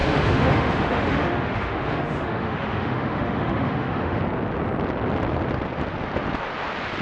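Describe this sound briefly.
Loud wind buffeting the camera microphone as a tandem paraglider flies fast, banked manoeuvres.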